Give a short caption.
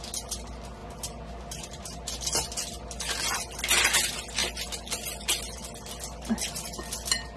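Aluminium foil crinkling in short, repeated rustles as hands roll raw minced meat up in it, with soft squelching of the meat.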